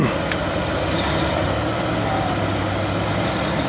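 A short falling voice sound at the very start, then the steady low whir of a radio-controlled truck's electric motor and drivetrain as it creeps along, with a single click about half a second in.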